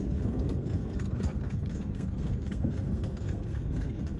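Hooves of a horse pulling a passenger cart, clip-clopping in a steady rhythm on a paved road over a constant low rumble.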